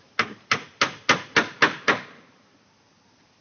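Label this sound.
hammer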